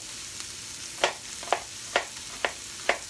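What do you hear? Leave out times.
Chef's knife chopping onion on a plastic cutting board.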